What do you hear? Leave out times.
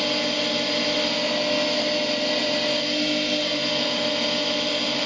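Bench grinder motor running steadily with a hum and whine while a Damascus steel knife blade is pressed against its spinning dish wheel, giving a continuous grinding hiss as the edge is ground.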